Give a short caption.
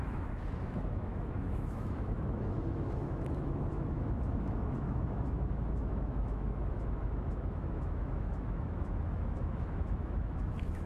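Wind buffeting the camera's microphone: a loud, steady low rumble with a few light clicks.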